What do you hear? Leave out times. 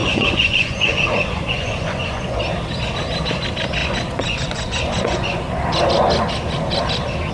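Small birds chirping over a steady low background noise.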